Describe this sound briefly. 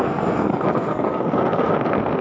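Motor scooter riding steadily along a rough road, its engine running under a steady rush of wind buffeting the microphone.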